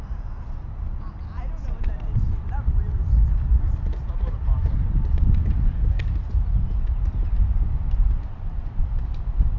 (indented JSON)
{
  "title": "N Cascade Ave, Colorado Springs, CO, USA - Wind in the Trees",
  "date": "2018-04-28 16:27:00",
  "description": "Northwest Corner of South Hall Quad. Dead Cat used. Set 18\" off the ground on the stone base of a lamp post pointed up at the tree branches.",
  "latitude": "38.85",
  "longitude": "-104.82",
  "altitude": "1846",
  "timezone": "America/Denver"
}